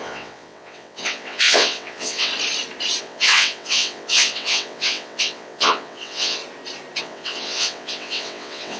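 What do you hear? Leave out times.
Hands rolling an oiled beef tenderloin through dried herbs in a metal sheet pan: irregular taps and scrapes of hands and meat against the tray, a few louder than the rest.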